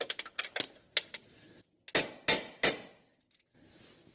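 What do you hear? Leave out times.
Bolts and metal parts clicking and clinking as bolts are fed in and started into their threads on a car's front crash bar assembly.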